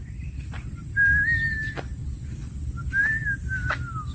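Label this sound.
whistle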